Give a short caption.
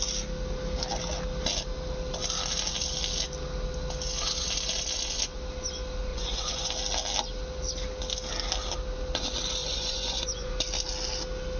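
Stick (arc) welding on a steel pipe frame.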